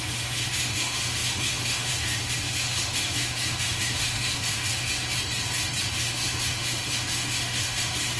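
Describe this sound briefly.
Small coffee roaster running steadily, roasting a 100 g batch of coffee beans: an even motor hum under a constant fan hiss that does not change.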